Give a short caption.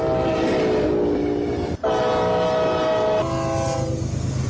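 Locomotive air horns sounding, several different horns in turn, each a loud steady chord of several notes.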